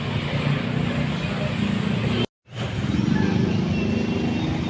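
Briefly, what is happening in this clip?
Outdoor urban ambience: steady traffic noise with faint voices of passersby.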